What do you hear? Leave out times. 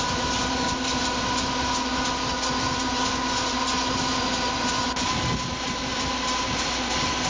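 Steady running noise inside the cab of an EMD GF6C electric locomotive under way: a continuous hum made of several held tones over a rumble of wheels on rail.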